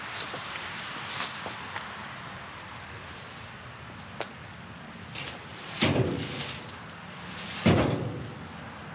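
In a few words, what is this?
rusty metal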